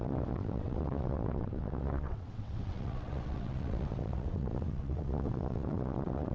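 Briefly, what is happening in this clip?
Wind buffeting a helmet-mounted camera's microphone while riding downhill at speed, a steady loud rumble. Mixed in is the hiss of edges scraping over packed snow, swelling and fading with the turns.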